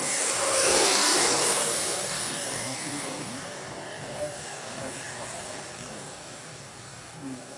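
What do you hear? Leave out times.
Electric ducted fan of an RC De Havilland Vampire model jet, an FMS 64 mm 11-blade fan on a 4S motor, whining as the model makes two low passes.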